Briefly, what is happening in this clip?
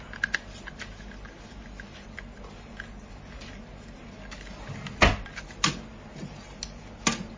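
Small scattered clicks and taps of a screwdriver working a terminal screw on a plastic two-way wall switch, with a few louder knocks later on as the switches are handled.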